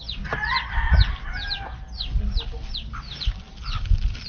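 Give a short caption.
Chickens clucking and calling, about five separate calls spread through, over a fast, steady run of high chirps.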